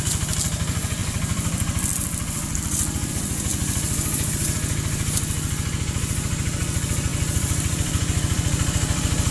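A small engine running steadily at idle, its even low putter unchanged throughout, with leaves and grass rustling over it.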